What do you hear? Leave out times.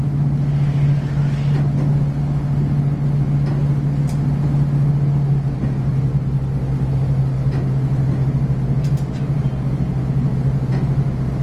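Steady low drone of the tour boat's engine, heard on board.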